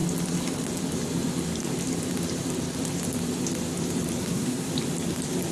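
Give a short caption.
Balls of mandazi dough deep-frying in hot oil in a pan: a steady sizzle with many small crackles and pops.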